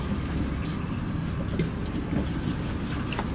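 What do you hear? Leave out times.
Small fishing boat's engine idling steadily, with a few light ticks over it.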